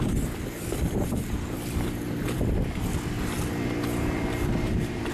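Steady motor hum of the roof-washing rig running while a wand sprays solution onto clay roof tiles, with gusts of wind buffeting the microphone.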